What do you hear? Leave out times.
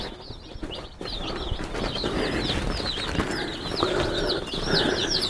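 Day-old Freedom Ranger chicks peeping.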